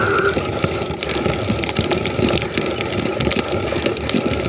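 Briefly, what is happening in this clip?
Mountain bike rolling fast down a dirt road.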